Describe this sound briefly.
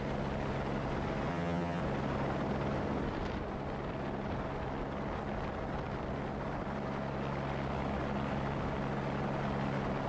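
Airbus H125 single-engine helicopter running steadily.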